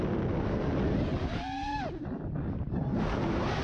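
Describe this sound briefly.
FPV quadcopter's brushless motors and propellers whining, the pitch gliding up and down with each throttle punch and chop, over a steady rush of wind on the onboard microphone.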